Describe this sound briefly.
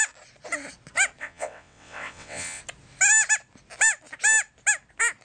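Sophie la girafe natural-rubber teether squeaking as it is squeezed and chewed.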